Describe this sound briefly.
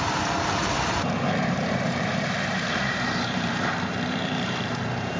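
Tracked forestry mulchers running at work: a diesel engine under load and a spinning mulcher drum grinding brush and saplings, steady and loud.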